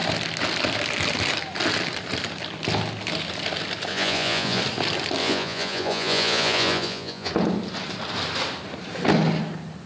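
Clear plastic packaging bag crinkling and rustling as an exhaust fan is unwrapped and pulled out of it, with a thump near the end.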